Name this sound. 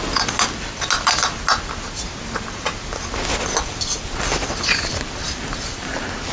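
gas canister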